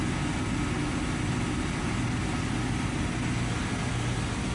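Steady, loud drone of running ship engine-room machinery, with a constant low hum underneath.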